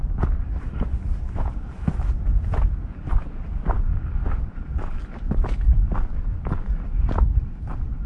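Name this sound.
footsteps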